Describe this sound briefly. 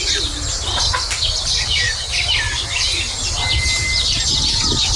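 Small birds chirping over and over.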